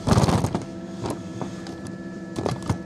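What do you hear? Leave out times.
A plastic dome egg incubator (Nurture Right 360) being handled and slid out from under a wire shelf.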